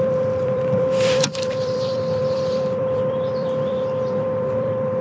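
A steady tone held at one pitch, over a low rumbling noise, with one short click about one and a half seconds in.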